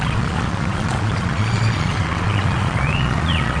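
Small rocky stream running, a steady, soft wash of flowing water.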